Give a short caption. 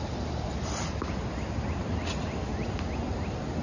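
Sharp knocks of a tennis ball off racquet strings and court during play, over a steady outdoor rumble.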